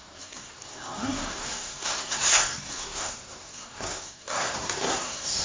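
Small dog sniffing and nosing at treats held in a person's hands, with short bursts of rustling and movement.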